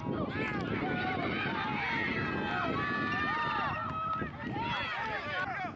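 Many spectators yelling and cheering at once, their voices overlapping, with long drawn-out shouts in the middle.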